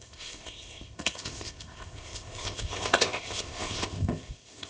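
Handling noise on a small fishing boat: a run of knocks, clicks and rustles as the camera and tackle are moved about, the loudest knocks about a second and three seconds in, over a low steady rumble.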